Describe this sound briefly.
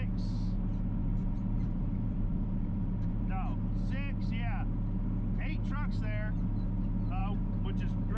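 A man talking over the steady drone of a tractor engine, heard from inside the cab.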